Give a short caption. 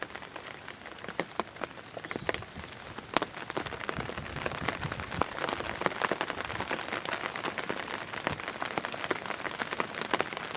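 Rain falling.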